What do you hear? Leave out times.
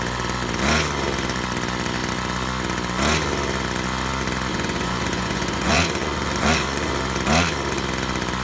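Small two-stroke brush cutter engine running at a steady idle.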